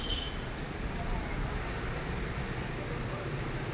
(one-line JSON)
{"title": "Gongyuan Rd., 羅東鎮集祥里 - walking on the Road", "date": "2014-07-27 10:53:00", "description": "walking on the Road, Traffic Sound\nSony PCM D50+ Soundman OKM II", "latitude": "24.68", "longitude": "121.77", "altitude": "15", "timezone": "Asia/Taipei"}